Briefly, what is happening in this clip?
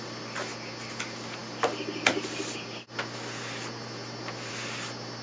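Heavy canvas cloth rustling and rubbing as it is peeled back off a rolled-out stoneware clay slab.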